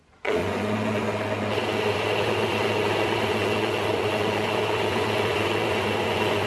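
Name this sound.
lathe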